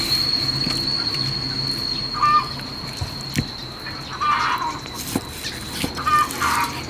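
Chickens clucking in short calls now and then, with a few sharp knocks of a cleaver cutting beef on a thick wooden chopping block. A steady high-pitched whine runs underneath and stops near the end.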